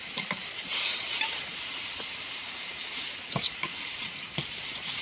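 A few faint clicks and taps as hands handle a stick-and-string trap trigger over a PVC pipe grid, above a steady high hiss. The loudest is a pair of quick taps about three and a half seconds in.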